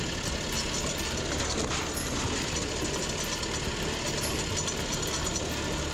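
Small riding-mower engine running steadily and loudly, with a fast low pulsing from its firing.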